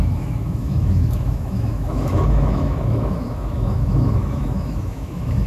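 Simulated indoor thunderstorm effect: a loud, deep thunder rumble from loudspeakers that swells and eases several times.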